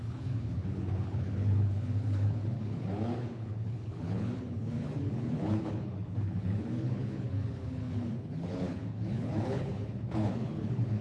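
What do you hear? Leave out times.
Several demolition-derby compact pickup engines running and revving together, their pitch repeatedly rising and falling as the trucks accelerate and back off. A few sharp bangs stand out, typical of trucks ramming each other.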